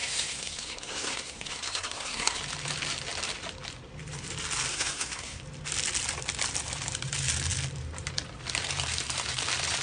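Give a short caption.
Small plastic packets of diamond painting drills crinkling as they are handled and gathered into a Ziploc bag, in stretches broken by brief pauses.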